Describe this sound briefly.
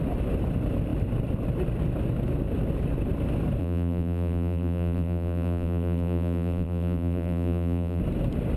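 Motorcycle riding at a steady pace on a gravel road, heard from a camera mounted on the bike: engine, tyres on loose gravel and wind blend into one steady, loud rumble.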